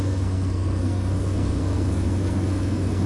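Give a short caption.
Cessna 208 Grand Caravan's PT6A turboprop engine and propeller at takeoff power, heard from inside the cabin during the takeoff roll and lift-off.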